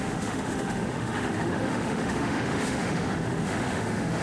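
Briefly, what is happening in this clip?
Steel roller coaster train (Battlestar Galactica: Human) running along its track, heard from the front seat: a steady, loud roar of wheels on rail mixed with the rush of wind over the microphone.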